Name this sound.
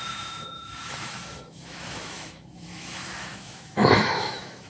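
bell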